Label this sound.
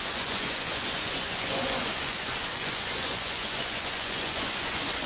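outdoor ambience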